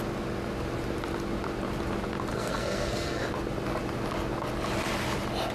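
Cardboard box and plastic wrapping handled by hand: scattered small clicks and taps, with a short rustle about five seconds in as the plastic-wrapped model is drawn out, over a steady low electrical hum.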